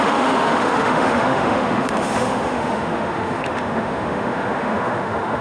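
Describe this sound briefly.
A car driving past on the road.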